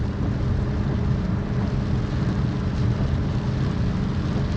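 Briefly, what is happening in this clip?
Car driving on a wet road, heard from inside the cabin by a dashcam: a steady low rumble of engine and tyres.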